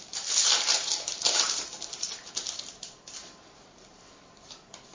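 Foil trading-card pack wrapper being torn open and crinkled by hand, a crackling rustle that dies away about three seconds in.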